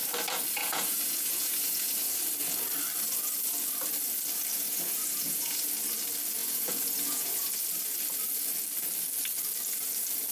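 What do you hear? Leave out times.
Whole galunggong (round scad) frying in hot oil in a pan, a steady sizzle.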